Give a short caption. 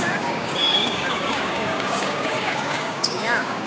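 Echoing hall ambience of a volleyball match: many voices talking and calling out.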